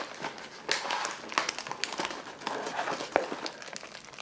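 Thick plastic of a dark brown MRE pouch crinkling and crackling in quick, irregular clicks as fingers pull and twist at the tear notch, struggling to tear it open.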